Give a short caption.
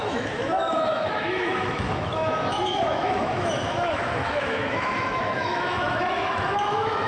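Live basketball game in a gymnasium: a ball being dribbled on the hardwood court, with players and spectators calling out over one another, echoing in the large hall.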